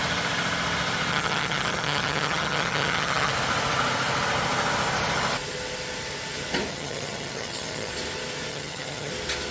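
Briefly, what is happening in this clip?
Heavy-haul truck diesel engines running steadily as a multi-axle superload trailer rolls past.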